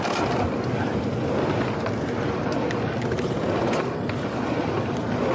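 Wind rushing over the microphone while riding along a road, with steady road and tyre noise underneath. A single sharp knock comes just under half a second in, with a few faint clicks after it.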